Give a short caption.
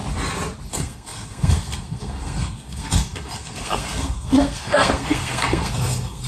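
Tissue paper rustling and crinkling as it is pulled out of a cardboard gift box, in quick irregular crackles.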